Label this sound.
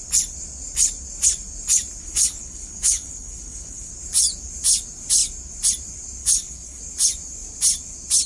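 nestling birds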